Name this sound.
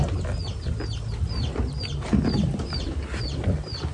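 bird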